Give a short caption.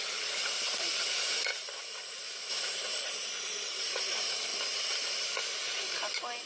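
Pork sizzling in an aluminium pot over a gas canister stove, stirred with chopsticks that click sharply against the pot several times.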